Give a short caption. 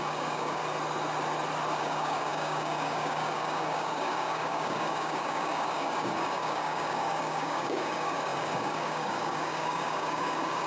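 Electric honey extractor running: a steady whir with a constant low hum.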